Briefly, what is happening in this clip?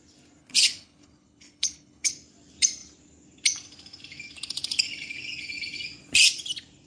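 Caged lovebirds chirping.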